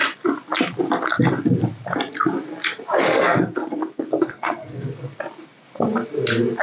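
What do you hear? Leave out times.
Close-up eating sounds: wet chewing, lip-smacking and mouth clicks from a person eating rice and besan-battered fried vegetables by hand.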